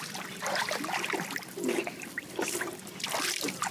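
Light, irregular splashing and sloshing of pool water as a small child swims face-down, kicking and paddling, with a busier flurry of splashes near the end.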